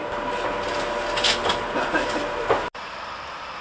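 Background murmur of people's voices with a few sharp clicks and knocks and a steady electrical hum. About three seconds in it cuts abruptly to a quieter, even hum of a train at rest.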